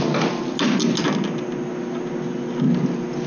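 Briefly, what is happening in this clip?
A handful of scattered, irregular knocks and thumps from handling on a wooden dock, over a faint steady hum.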